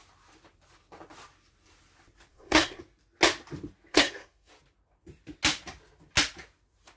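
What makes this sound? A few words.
fastening gun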